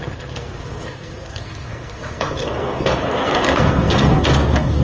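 Hay-hook trolley and rope pulleys clattering along the track under the barn roof as the load of loose hay is hauled up. A string of knocks and a rumble begin about halfway through and grow louder.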